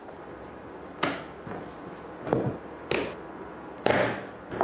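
Luggage being handled: about six sharp knocks and clicks. The loudest comes about four seconds in as hands work the latch of a hard-shell suitcase.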